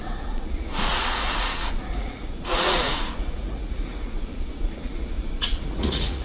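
Children eating hot noodle soup: two breathy mouth sounds, each about a second long, as they draw in and cool the hot noodles, then a few light clicks near the end.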